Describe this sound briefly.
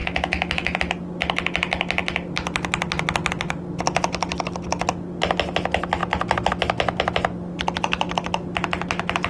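Fast typing on a Tester 68 budget mechanical keyboard kit with a standoff-mounted case, in a typing sound test.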